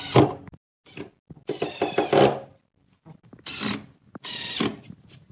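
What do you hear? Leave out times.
Makita 12V cordless impact driver driving small screws through a steel hinge into wood, in about five short bursts.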